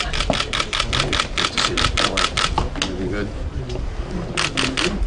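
Press photographers' camera shutters firing in rapid bursts, several clicks a second for about three seconds, then a few more bursts near the end.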